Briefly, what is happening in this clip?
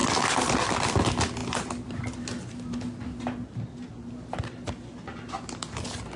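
Foil wrapper of a Topps WWE Chrome trading-card pack crinkling and tearing as it is opened by hand.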